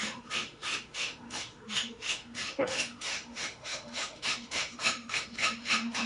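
Rapid, even scraping strokes, about four to five a second, as food held in the hand is scraped with a small kitchen knife.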